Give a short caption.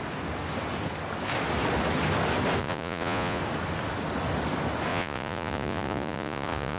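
Sea waves washing ashore.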